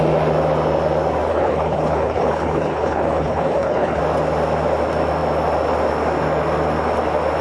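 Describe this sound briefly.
The twin turboprop engines and propellers of an Antonov An-24B, heard inside the cockpit, running in a steady drone with a low propeller hum.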